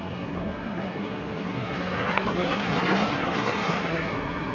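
Street traffic: a motor vehicle passing along the road, its tyre and engine noise swelling about two to three seconds in and then fading, over a steady low hum.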